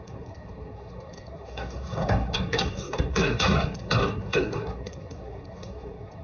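A nonstick wok being shifted and swirled on a gas stove's metal grate: a run of clattering knocks and scrapes for about three seconds, the loudest near the middle, over a faint steady background.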